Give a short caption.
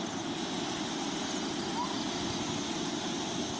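Steady outdoor evening ambience of even background noise.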